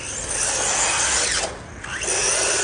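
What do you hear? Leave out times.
A small electric RC car driving at speed on wet asphalt: a high whine from its motor and gears with a hiss of tyres on the wet surface.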